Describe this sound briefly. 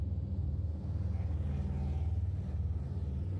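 Police motorcycle engines rumble steadily as they ride past.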